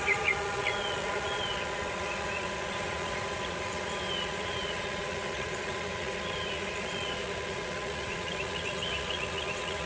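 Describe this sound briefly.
Mavic 2 Zoom quadcopter's propellers and motors running with a steady, many-toned whine.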